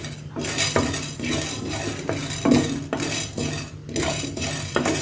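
Spatula stirring and scraping roasting chana dal, urad dal, peppercorns, cumin and cinnamon around a nonstick frying pan, with light knocks of the spatula on the pan about twice a second. A steady low hum lies underneath.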